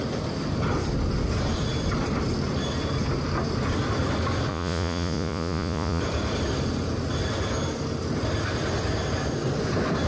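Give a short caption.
SANY SY225 crawler excavator working: its engine and hydraulics run under load as the bucket digs, swings and dumps broken rock into a tipper truck's steel body, giving a steady loud mechanical din with metallic grinding.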